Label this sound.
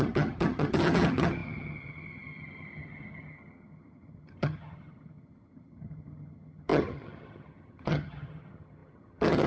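fireworks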